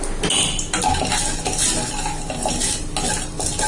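Wooden spatula stirring peanuts and dals frying in oil in a nonstick pan: irregular scrapes and clicks of the spatula and the hard nuts against the pan, the strongest about half a second in, over a faint sizzle of the oil.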